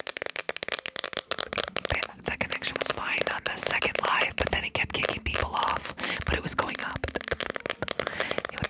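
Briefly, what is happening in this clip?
ASMR trigger sounds: rapid, dense tapping and crackling, mixed with whispering. It goes on steadily.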